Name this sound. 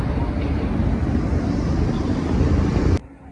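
traffic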